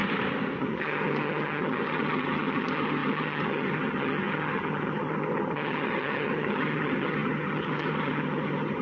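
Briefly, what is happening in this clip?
Continuous battle sounds on an old film soundtrack: dense gunfire mixed with explosions and artillery blasts, steady and loud throughout.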